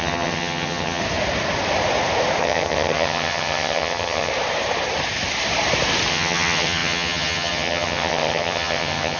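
Ocean surf breaking on the shore: a steady wash of water noise, with one wave crashing loudest about five and a half seconds in and the surf easing off near the end.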